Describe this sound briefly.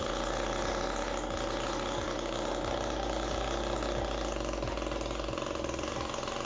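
Small pull-start two-stroke engine running steadily while it drives a homemade electrical generator.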